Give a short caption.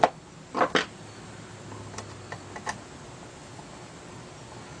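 Small metal clicks and clinks of a screwdriver and wire clips against the screw terminals and aluminium case of an MPPT solar charge controller.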